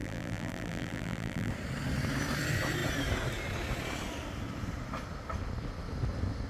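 Bombardier Flexity 2 tram approaching a stop over a low rumble. Its electric drive whines, growing louder and falling in pitch around two and a half to three and a half seconds in. Two sharp clicks come from the wheels on the track a couple of seconds later.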